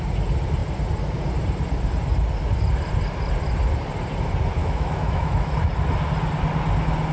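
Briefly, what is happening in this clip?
Distant diesel-hauled passenger train approaching: a low, uneven rumble.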